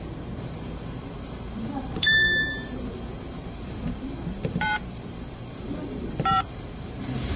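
SKY IM-S320K mobile phone keypad tones as keys are pressed: one louder beep about two seconds in that rings and fades over about half a second, then two short key beeps near the middle and toward the end, with faint key clicks.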